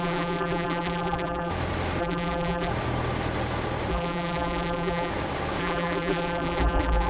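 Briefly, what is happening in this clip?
Cessna 172's piston engine and propeller heard from inside the cockpit: a loud, steady drone with rushing air noise during the landing approach.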